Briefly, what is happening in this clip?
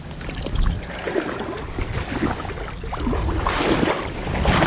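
Wind buffeting the microphone over the swish and splash of someone wading through shallow marsh water.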